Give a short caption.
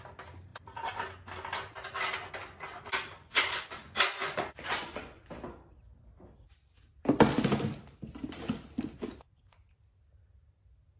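Clattering and knocking as a pickup's front bumper assembly, plastic cover and metal bracket, is handled and turned over.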